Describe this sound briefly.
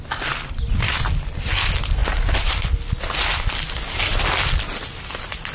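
Footsteps through garden undergrowth.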